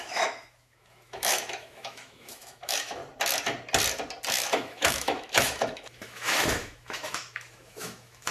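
A 3/8-inch hand ratchet clicking in repeated quick rasping runs as bumper bolts are backed out by hand.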